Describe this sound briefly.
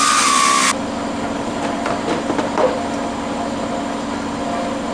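Pneumatic hand tool on an air hose, loosening the Tahoe's fan shroud fasteners. It runs with a hissing whine.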